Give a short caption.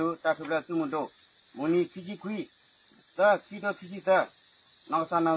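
A steady, high-pitched insect chorus, with a man's voice over it chanting in drawn-out, wavering phrases broken by short pauses.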